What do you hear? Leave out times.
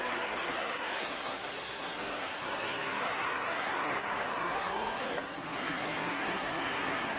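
Cars driving slowly along a flooded road: a steady wash of tyres swishing through water, with engines running.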